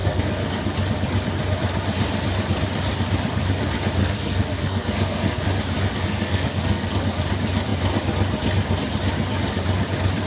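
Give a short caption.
Sonalika tractor engine running steadily, driving a thresher that is threshing chickpea plants as they are fed in: a continuous, unchanging machine drone with a strong low hum.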